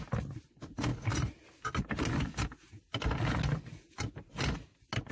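Metal rod knocking and scraping among loose stones as it is pushed into a rock-cut cavity, with irregular clinks and rattles of the stones shifting.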